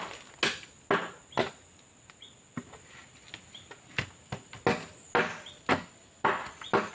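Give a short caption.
Short bolo blade chopping the nodes off a bamboo pole, preparing it for roofing.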